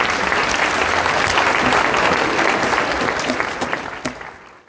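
Audience applauding, many hands clapping at once; the applause dies away near the end and drops to silence.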